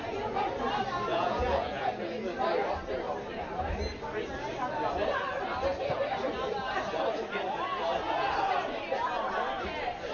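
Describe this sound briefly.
Spectators' chatter at a local football ground: many overlapping voices talking steadily, none of them clear.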